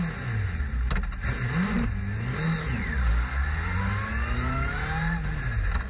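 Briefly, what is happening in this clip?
Sport bike engines, the onboard Suzuki GSX-R's among them, running steadily.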